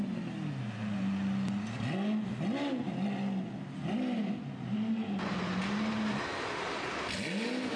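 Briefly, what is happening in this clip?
Lamborghini Aventador V12 engines revving and accelerating past on the street. The pitch climbs and drops again and again with the gear changes.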